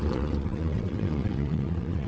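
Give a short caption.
Several performance cars' engines idling together: a loud, steady low rumble.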